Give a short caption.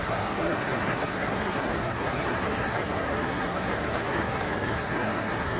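KiHa 40-series diesel railcar idling at the platform.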